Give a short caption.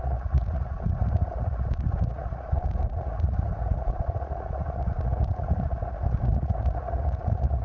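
Steady, muffled low rumble of stream water flowing over a gravel bed, heard through a camera submerged in an underwater housing.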